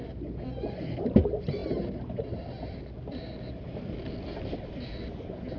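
Water lapping and splashing against the hull of a small drifting boat, with a single hard knock about a second in.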